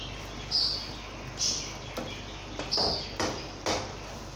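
A spatula stirring and scraping okra masala in a nonstick kadai, with short high scrapes about once a second, then two sharp taps against the pan.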